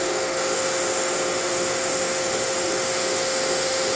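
Pressure washer running steadily, a constant motor whine under a high hiss of water spray, washing out a truck radiator after it has soaked in cleaning solution.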